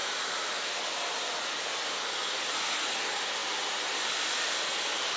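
Dyson Supersonic hair dryer with a diffuser attachment running steadily, a constant airy rush, drying curly hair.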